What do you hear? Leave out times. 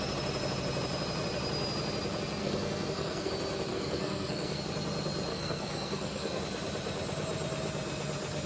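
Hotpoint Ultima Extra WMA64 front-loading washing machine running a wash, its drum turning with water and laundry and its new motor giving a steady low hum. A faint whine slowly falls in pitch as the sound gradually gets quieter.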